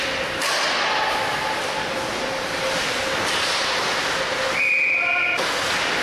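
Ice hockey practice on a rink: skates scraping the ice and pucks and sticks knocking over a steady hiss of rink noise. About four and a half seconds in, a whistle is blown once for under a second, as play is stopped at the net.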